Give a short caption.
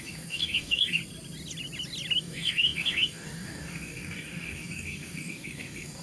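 Sooty-headed bulbul singing loudly.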